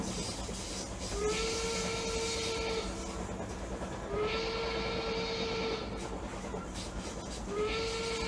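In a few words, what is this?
whistle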